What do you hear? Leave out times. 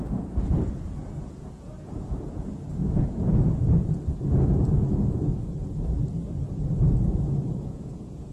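Loud, close thunder.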